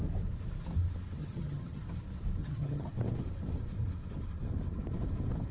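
Fishing boat running at speed across open sea: wind buffeting the camera microphone over a steady low rumble from the motors and the hull on the water.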